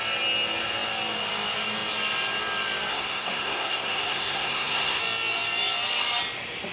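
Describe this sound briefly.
Table saw ripping a long wooden board along the fence, the blade cutting with a steady whine.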